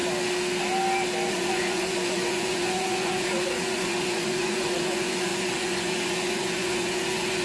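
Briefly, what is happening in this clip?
Ship's deck crane machinery running steadily, heard from inside the operator's cab: an even hum with one strong constant tone that holds its pitch throughout.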